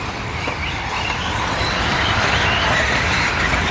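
Electric 1/8-scale RC buggies running on a dirt off-road track: a faint wavering electric-motor whine over a steady low rumble.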